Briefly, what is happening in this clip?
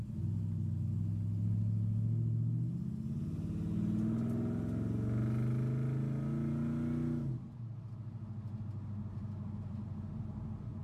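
Small-block Chevy V8 in a 1977 Chevrolet C10, breathing through new headers and Flowmaster Hushpower HP-2 mufflers, heard from inside the cab.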